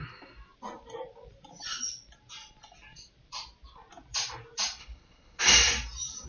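A person's soft breathing close to the microphone, with a louder exhale about five and a half seconds in, and a few short mouse clicks.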